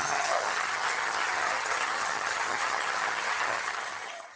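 Theatre audience applauding steadily, then the applause fades and cuts off abruptly near the end.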